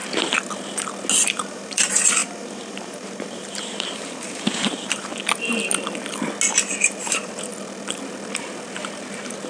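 Close-miked chewing of veg masala Maggi noodles, with short wet mouth sounds and a few sharp clicks of a fork against a steel plate.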